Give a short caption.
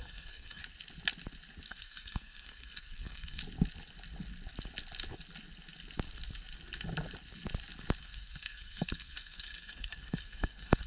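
Underwater reef sound.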